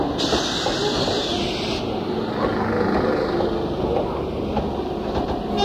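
Model trains running on layout track: a steady rumble and clatter of wheels and motors. About half a second in, a hiss lasts a second and a half. About five and a half seconds in, a loud pitched horn tone comes in.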